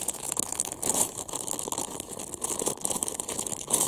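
Clear plastic bag crinkling and crackling as it is handled and pulled open, with a louder rustle near the end.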